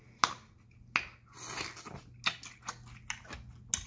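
Close-miked biting and chewing of a raw mini sweet pepper: a handful of sharp, crisp crunches spaced through the few seconds.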